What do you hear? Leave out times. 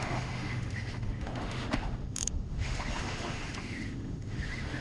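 Water moving against a fishing kayak's hull.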